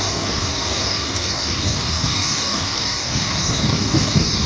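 A train in the station, giving a steady rumble and hiss, with wind buffeting the microphone in the last second.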